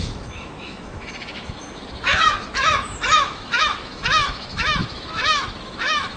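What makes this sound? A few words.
crow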